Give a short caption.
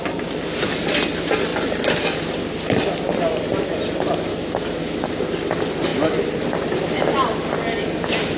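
Tennis balls bouncing on an indoor hard court between points: scattered sharp knocks over the hum of the hall, with faint voices.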